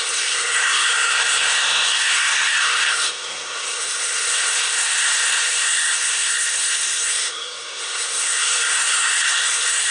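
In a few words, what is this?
wood lathe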